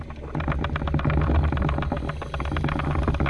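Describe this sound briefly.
Underwater sound heard through an action camera's waterproof housing while a freshly speared red mullet is handled on the spear shaft: water rumbling against the housing, a steady low hum, and many scattered clicks and knocks.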